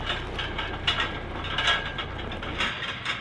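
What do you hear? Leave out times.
Empty Peterbilt logging semi pulling away over gravel, its diesel engine running under a steady stream of rattles and clanks from the unloaded trailer.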